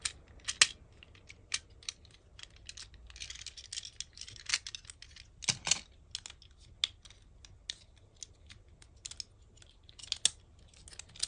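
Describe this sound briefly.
Joints and panels of a Transformers ambulance toy clicking and snapping as it is folded by hand from vehicle into robot. The clicks are sharp and irregular, with short stretches of plastic parts scraping between them.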